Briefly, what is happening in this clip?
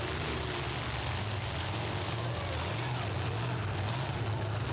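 Demolition derby cars' engines running together, a steady loud engine noise with no breaks.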